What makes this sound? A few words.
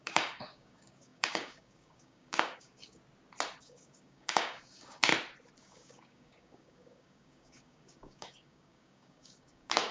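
trading cards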